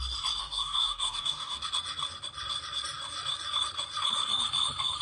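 Lansky sharpening puck's coarse side rubbed against the steel edge of an old hatchet: a continuous gritty rasp of stone on steel.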